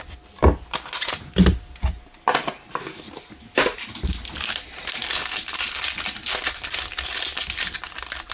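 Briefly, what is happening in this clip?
A cardboard trading-card box is handled and opened, with a few knocks and scrapes.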